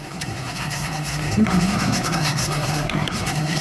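Chalk scratching and rubbing on a chalkboard in short, irregular strokes as a word is written by hand, over a steady low hum.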